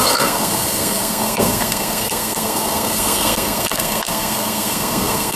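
Eurasian bullfinch pecking seeds on a plastic feeding tray: about half a dozen scattered sharp clicks and taps of beak on seed and plastic, with a short soft rustle just after the start.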